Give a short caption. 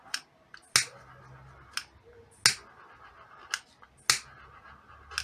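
Handheld lighter clicked over and over, about a dozen sharp clicks at uneven intervals, as it is fired to shrink heat-shrink tubing onto a float tip.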